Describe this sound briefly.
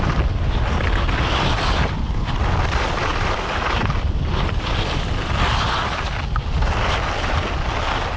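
Skis scraping and hissing over packed, chopped-up snow.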